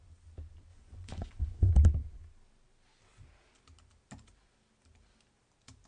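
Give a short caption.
Scattered clicks and knocks over low thuds, in two clusters.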